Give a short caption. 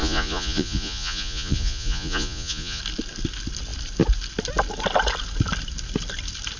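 Underwater reef sound picked up by the camera: a steady watery hiss full of scattered crackling clicks, with a few louder knocks.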